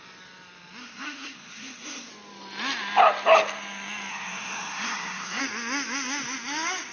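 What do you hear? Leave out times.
Nitro RC car's small glow-fuel two-stroke engine (HPI RS4 3 Evo, stock T-15) revving up and down as the car makes passes, its pitch rising and falling again and again.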